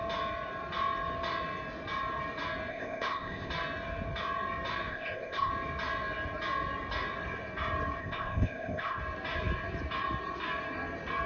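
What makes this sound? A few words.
bell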